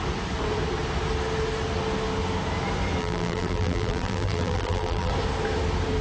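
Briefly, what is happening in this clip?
A TriMet MAX light-rail train running along the track, heard from inside the car: a steady low rumble with a humming tone from the drive.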